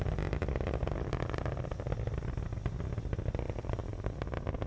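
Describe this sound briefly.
Falcon 9 first stage's nine Merlin engines in powered ascent.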